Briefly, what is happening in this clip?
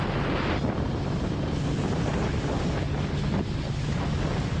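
A small fishing boat's engine running steadily under heavy wind buffeting the microphone.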